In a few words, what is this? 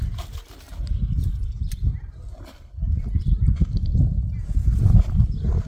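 rooster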